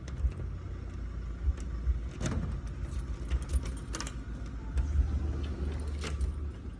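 A bunch of keys jangling and clicking against the lock of an aluminium sliding door as it is unlocked, with a steady low rumble underneath.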